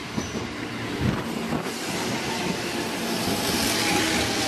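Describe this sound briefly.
JR 205 series electric train pulling into the station and slowing. Its wheels click over rail joints, and faint tones slowly fall in pitch as it brakes, growing louder as the cars pass close by.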